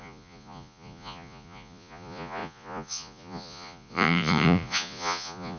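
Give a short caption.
Close-up eating sounds: quiet chewing, mouth smacks and small clicks.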